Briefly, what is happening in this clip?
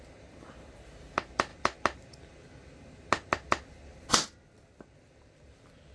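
Antler punch being struck to drive flakes off a flint preform: sharp taps in groups of two, four and three.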